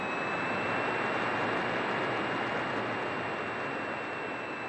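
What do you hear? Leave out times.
Radio-controlled model airplane's motor and propeller heard from a camera on board in flight: a steady high whine over a loud rush of air.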